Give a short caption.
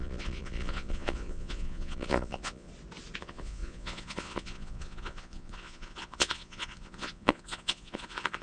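Hands working a plastic car console panel: scraping and handling noise.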